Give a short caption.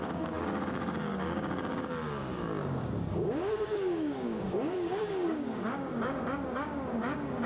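Many motorcycle engines running and revving together, several pitches rising and falling over one another.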